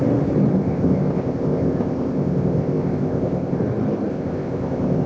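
Bajaj Pulsar RS200's single-cylinder engine running at a steady cruise, heard with wind buffeting the rider's collar microphone.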